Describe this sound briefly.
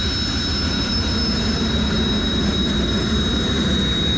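Jet trainer's turbofan engines running steadily: a continuous high whine over a low rumble.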